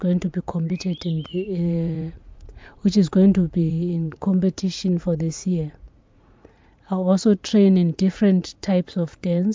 Lupane, Zimbabwe - “I like to develop something from nothing…”
We are sitting with Thembi in the shade of her new home, while a merciless midday-sun is burning over the quiet Lupane bush-land… our brief recording is a follow up on a longer interview, we recorded almost exactly a year ago, 29 Oct 2012, when Thembi was still based at Amakhosi Cultural Centre. “I like to develop something from nothing…” she tells us looking at her present homestead and the work she imagines to do here. She wants to continue sharing her skills and knowledge of the African dances with the women and children in this rural district of Zimbabwe, beginning with the pupils in local Primary Schools. Her aim is to set up a cultural centre here in the bush of Lupane…
October 2013